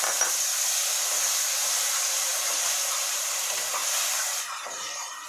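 Tomato purée sizzling in hot mustard oil and browned onion paste in a kadai while being stirred with a metal spatula; the sizzle dies down near the end.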